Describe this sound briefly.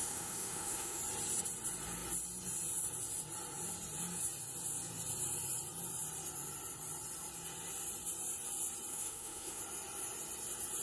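Gas flame spray welding torch hissing steadily as its flame plays on a cracked cast iron tractor transmission housing.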